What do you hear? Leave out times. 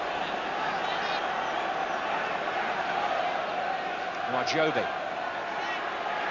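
Steady noise of a large football stadium crowd.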